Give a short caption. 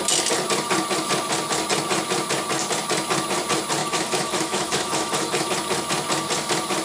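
A CNY E900 computerized embroidery machine stitching a design in its hoop. The needle runs at a fast, even rate with no pauses.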